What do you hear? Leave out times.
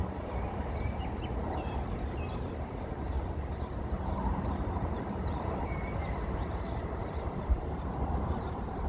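Wind buffeting the microphone outdoors, with scattered short bird chirps over it.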